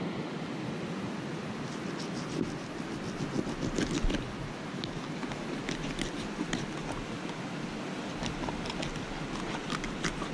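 Knife filleting a smallmouth bass on a cutting board: scattered small clicks and scrapes as the blade works along the bones, with one sharper knock a little under two and a half seconds in, over a steady outdoor hiss.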